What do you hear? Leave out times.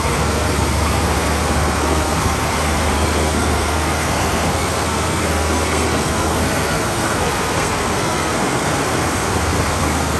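Flooded river rushing over a low dam.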